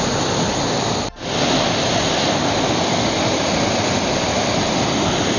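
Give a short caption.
Waterfall rushing steadily at close range, a loud and even roar of falling water.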